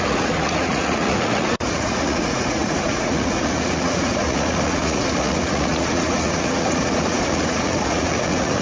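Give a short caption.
A river flowing: a steady, even rush of water.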